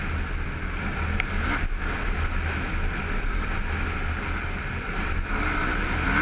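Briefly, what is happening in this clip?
Can-Am DS450 quad's single-cylinder four-stroke engine running hard at race pace, its pitch rising and falling with the throttle, heard from a helmet camera, with knocks from the rough dirt track.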